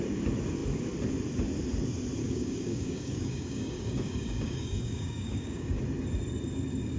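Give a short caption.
BB 26000 electric locomotive and its Intercités coaches running in along the platform.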